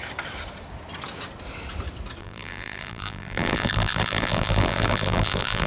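A man climbing an extension ladder propped against a tree trunk. The first half is near silence. About halfway in, a run of short scuffs, knocks and scrapes from his shoes on the rungs starts, over rustling noise and a steady low hum.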